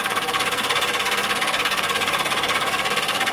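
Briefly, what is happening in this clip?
Super 8 film projector running, a steady whir with a fast mechanical clatter from the film-advance mechanism.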